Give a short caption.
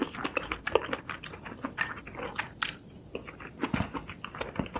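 Close-miked, wet chewing and mouth sounds of someone eating spicy stewed noodles, enoki mushrooms and fish cakes, full of small clicks and smacks.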